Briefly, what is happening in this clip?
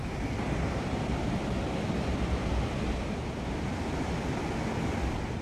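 Reichenbach Falls.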